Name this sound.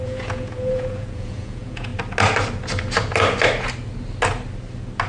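laptop keyboard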